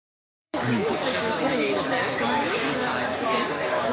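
Dead silence for under a second, then several voices talking over one another, with a cough about a second in.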